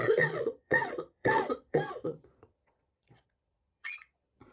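A woman coughing into her fist, four coughs in quick succession about half a second apart, the first the longest.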